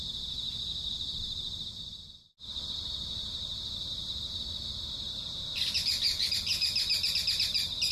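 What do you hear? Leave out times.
Steady high-pitched insect drone, with a bird calling over it.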